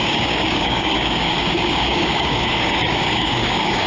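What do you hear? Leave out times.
Steady rushing hiss of water from a pond fountain spraying, with a few faint clicks.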